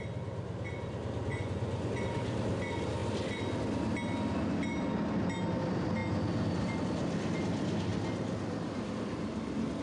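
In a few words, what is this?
freight train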